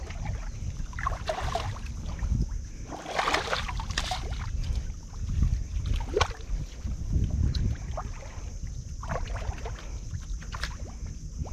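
Water splashing and sloshing irregularly as a wet fishing net is gathered by hand through shallow, muddy river water, over a low steady rumble.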